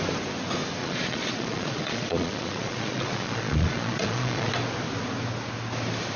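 Sparse light clicks and taps, with a soft thud about three and a half seconds in as a pancake is set down on a plastic plate.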